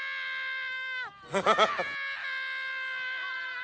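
Human screaming for joy, held in long high notes at a steady pitch, with a short burst of yelling about halfway through. It is delight at finding that the campground sink tap runs.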